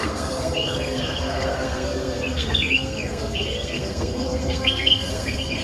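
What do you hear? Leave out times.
Morning chorus of wild songbirds chirping and calling with many short calls, over a steady high insect trill.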